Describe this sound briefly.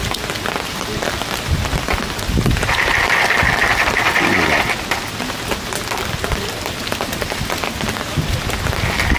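Popcorn cooking in a foil popcorn pan over a wood campfire: a dense rain-like crackle of sizzling and popping kernels, with a hissing rattle inside the foil that comes and goes in three spells. The rattle is the sign that the popcorn is still cooking; it is left on the fire until the rattle dies away.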